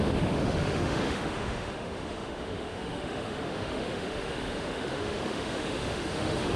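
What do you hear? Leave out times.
Ocean surf breaking and washing up the beach, with wind buffeting the microphone.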